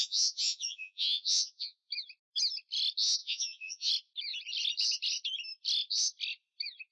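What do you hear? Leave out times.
White-rumped shama singing loudly.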